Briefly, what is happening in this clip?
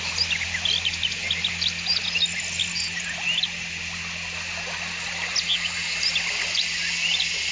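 Swamp-forest ambience: a steady high insect drone with many short, rising chirps from small wild animals scattered throughout, over a faint low hum.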